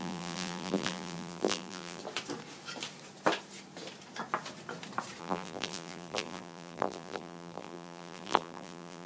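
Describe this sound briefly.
Irregular light clicks and taps of a Boston terrier's claws and a person's footsteps walking across a tile floor.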